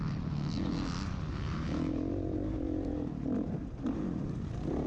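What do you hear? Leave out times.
Motocross dirt bike engine heard close up from on the bike, revving up and down as the rider accelerates through the gears.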